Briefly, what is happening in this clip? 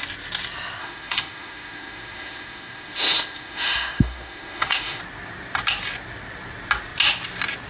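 Small kitchen knife dicing an onion on a cutting board: irregular taps of the blade against the board, some with a short crisp crunch of the knife cutting through the onion.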